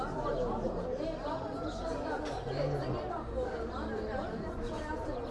Muzikafe, Ptuj, Slovenia - cafe terrace on a tuesday morning
from a window in a ptuj hostel just over their busy cafe terrace on a hot weekday morning